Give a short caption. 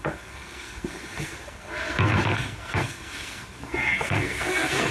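Scattered knocks, clicks and rustles of people moving things at classroom desks: paper, pens and books, and the camera being handled.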